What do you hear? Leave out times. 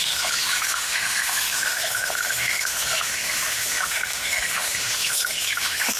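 Cornstarch-coated whole flounder shallow-frying in hot oil: a steady, crackling sizzle as oil is spooned over the fish.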